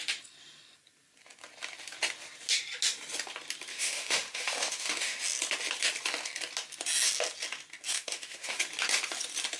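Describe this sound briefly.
Cardboard toy box being opened by hand and its clear plastic packaging crinkled and torn, in bursts of rustling and small clicks with a few short pauses.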